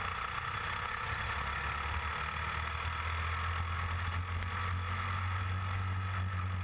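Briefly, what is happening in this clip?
Onboard sound of a caged dirt-oval racing kart's small single-cylinder engine running steadily at low revs while the kart rolls slowly, heard close up from the camera on the kart.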